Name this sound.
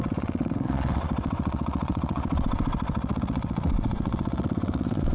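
motorcycle engine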